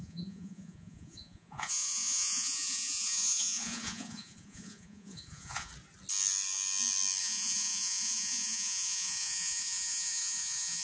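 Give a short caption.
Electric tattoo machine buzzing as it inks skin, run in four passes with short pauses between.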